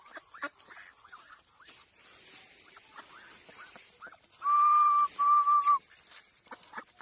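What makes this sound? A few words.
whistle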